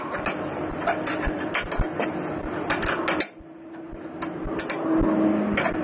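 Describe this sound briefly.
Irregular light metallic clicks and clinks of hands and tools on the steering parts as the new tie rod end is worked into the steering knuckle.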